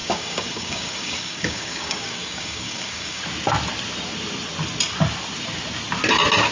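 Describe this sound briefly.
Hands rubbing a wet chilli-masala marinade into a whole raw chicken skin in a steel bowl: faint squelching and light scattered ticks.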